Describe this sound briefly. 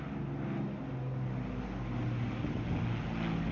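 Avro Lancaster bomber's four Rolls-Royce Merlin V12 piston engines droning in a low fly-past, growing steadily louder as the aircraft approaches.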